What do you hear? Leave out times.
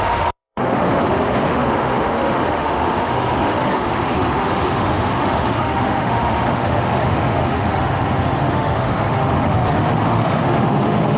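The Cummins ISM 10.8 L inline-six diesel engine of a 2010 International 8600 semi truck running steadily, without revving.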